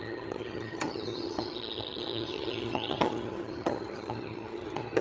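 A metal potato masher clinking sharply against a steel bowl a handful of times as boiled potatoes are mashed, over a steady background hiss with faint chirps.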